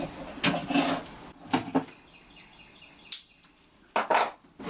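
Several sharp knocks and rustles from a corrugated plastic vent hose being handled and tools being picked up off the floor. A bird chirps a quick run of repeated high notes in the background about halfway through.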